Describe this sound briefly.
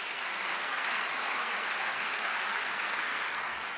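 Large auditorium audience applauding.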